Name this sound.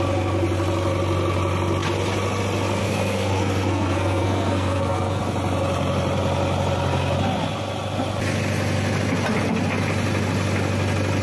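diesel engine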